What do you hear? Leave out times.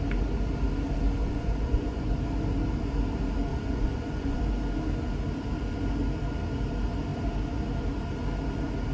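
Empty coal hopper cars of a CSX freight train rolling past on the rails: a steady low rumble with faint thin tones held above it.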